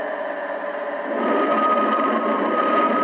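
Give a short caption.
The sound decoder of an LGB model Rhaetian Railway electric railcar plays its running sound through the model's small loudspeaker.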